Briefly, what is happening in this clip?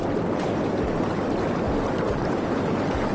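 Lay-Z-Spa Hawaii Hydrojet Pro inflatable hot tub running its air-bubble system and hydro jets together at full power: a steady rush of bubbling, agitated water.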